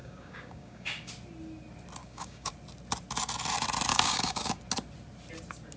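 A ceramic-tipped slicing pen is drawn across the opaque paper cover of a diamond-painting canvas, making a scratchy scrape of about two seconds after a few light ticks. Pressed lightly, the pen perforates the cover paper rather than cutting it through.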